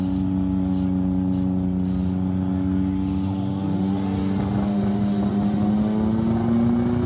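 Small 1.0-litre K-car engine held at steady high revs on the drag start line, its pitch creeping up slightly near the end. A second engine note joins about halfway through.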